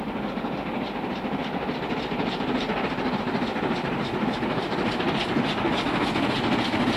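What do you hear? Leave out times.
Steam-hauled train passing close at speed behind two double-heading steam locomotives: a loud rumble builds up, with rapid clicks of wheels over rail joints and a held tone late in the pass.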